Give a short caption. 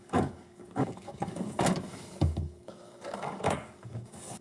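Plastic dishwasher drain hose being handled and rerouted under a kitchen sink.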